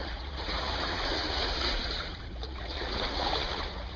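Steady rush of water and wind from a boat under way at sea, with a constant low hum underneath.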